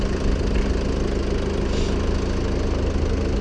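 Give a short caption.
The Mercedes-Benz 2.0-litre engine of a homemade tractor-mounted backhoe running steadily while the backhoe digs.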